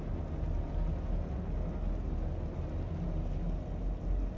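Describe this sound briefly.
Low horror-film ambience rumble that builds slowly in loudness.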